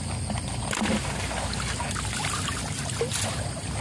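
Water trickling and splashing off a collapsible fish-and-crab net trap as it is lifted out of shallow canal water, with one brief sharp sound about a second in.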